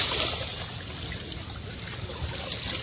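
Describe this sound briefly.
Sea water washing and trickling among shoreline rocks.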